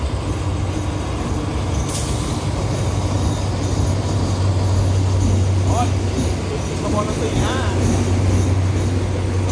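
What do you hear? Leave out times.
Diesel locomotive and passenger coaches of a commuter train rolling into the station alongside the platform. The locomotive's engine makes a steady low hum.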